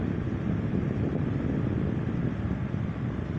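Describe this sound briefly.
Lasko 20-inch box fan running, its airflow buffeting the microphone held close to the grille in a loud, steady low rumble of wind noise.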